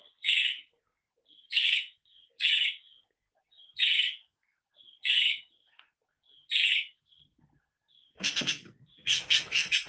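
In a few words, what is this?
budgerigar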